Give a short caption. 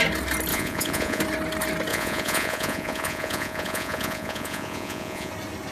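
Industrial shredder running and tearing up waste air-conditioner radiators: a steady machine hum with crackling and clattering from the scrap being cut.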